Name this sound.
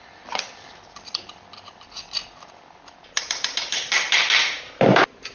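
metal file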